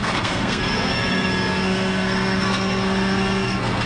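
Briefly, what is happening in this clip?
In-cabin sound of an Opel Astra TCR race car's turbocharged four-cylinder engine under full load. The pitch climbs through the upshifts in the first part, holds high on the straight.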